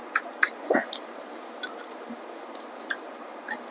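Hex key tightening chainring bolts on an e-bike chainring spider: scattered light clicks, with one louder knock about a second in.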